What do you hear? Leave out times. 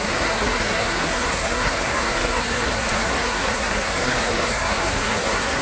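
Steady, unbroken rush of a large waterfall, the Akumersu Falls, dropping a heavy volume of water.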